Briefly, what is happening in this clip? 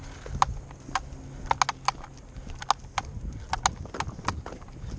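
Footsteps of a dog and its walker on a tarmac path.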